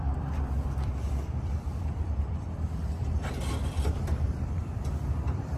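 Steady low outdoor rumble with a few light clicks and rustling about three and a half seconds in, as a canvas awning and its metal frame are handled.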